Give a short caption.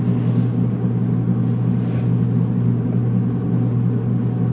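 Steady low hum of a running machine or appliance, even throughout.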